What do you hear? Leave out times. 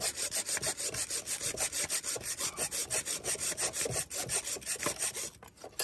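Hacksaw blade cutting through a metal carpet-kicker part.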